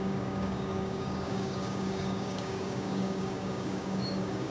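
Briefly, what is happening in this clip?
Comeng electric train moving off along the platform.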